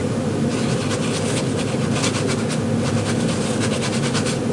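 Paintbrush strokes on watercolour paper: a run of soft, scratchy brushing and dabbing as wet paint is worked onto the sheet, over a steady low hum.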